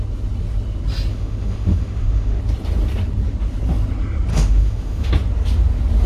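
Low, steady rumble of a double-decker bus heard from inside on the upper deck, with a few short knocks and rattles.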